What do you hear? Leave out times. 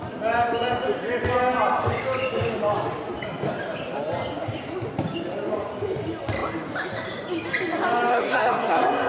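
A handball bouncing and striking the hard floor of a sports hall at intervals, with voices calling out across the echoing hall.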